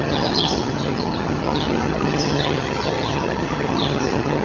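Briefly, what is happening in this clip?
Small birds chirping again and again, short quick chirps over a steady hum of street noise.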